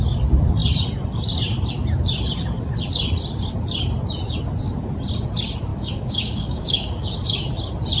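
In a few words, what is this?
bird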